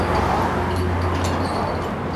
多良村, Taimali Township - Road Construction
Road Construction, traffic sound, The weather is very hot
Zoom H2n MS +XY